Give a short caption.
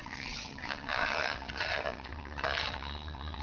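Light clicks and taps from multimeter test probes being handled and placed on solder points of a television circuit board, over a steady low hum and background noise.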